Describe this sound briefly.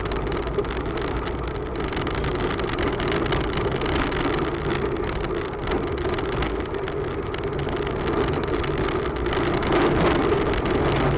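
A vehicle's engine running steadily while it travels along a bumpy dirt road, with frequent short knocks and rattles over it.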